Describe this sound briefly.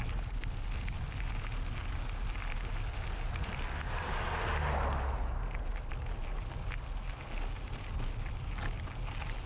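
Wind buffeting the microphone of a camera on a moving bicycle.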